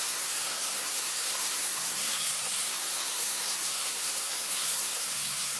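Heavy tropical-storm rain pouring steadily and pattering on surfaces, a dense even hiss.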